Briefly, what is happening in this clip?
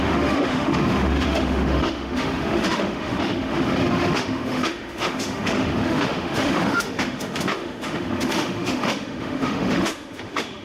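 Caboose wheels running over jointed track: a steady rumble with a quick, uneven run of clicks as the wheels cross the rail joints.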